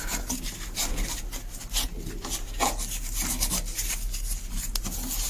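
A cloth rag wiping finish onto a wooden plane body: faint, irregular rubbing and scuffing.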